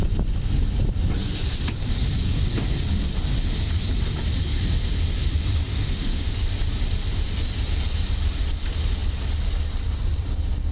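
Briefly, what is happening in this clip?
Hampshire DEMU (Class 205 'Thumper') diesel-electric train with its English Electric diesel engine running as a steady low rumble. Wind buffets the microphone.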